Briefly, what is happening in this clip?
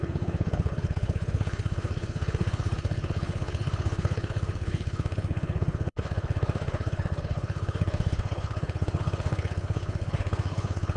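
Small motor of an outrigger boat running steadily at cruising speed, a continuous low drone.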